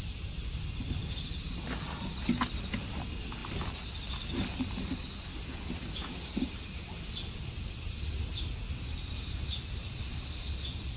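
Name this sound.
insects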